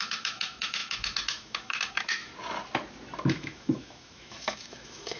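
Hot glue gun's trigger feed clicking rapidly, about a dozen clicks a second for two seconds, as glue is pushed out. A few scattered clicks and two soft knocks follow.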